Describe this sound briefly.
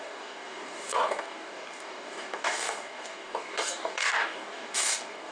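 Chinese cleaver cutting potatoes into wedges on a wooden chopping board.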